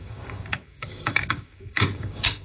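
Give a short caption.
Insulated screwdriver working the screw terminals of a heating receiver's wiring block: a long, irregular run of small clicks, ticks and scrapes of metal on plastic as the terminal screws are turned and the wires handled, with a few short pauses.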